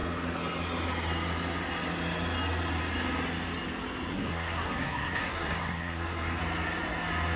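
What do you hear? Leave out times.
Kubota DC-70G combine harvester's diesel engine running steadily as the machine works across a muddy, flooded rice paddy, a continuous low hum with small swells in level.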